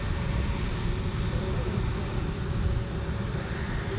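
A-10 Thunderbolt II's twin General Electric TF34 turbofan engines running at taxi power as the jet rolls past close by: a steady rush and whine over a low rumble, with no change in power.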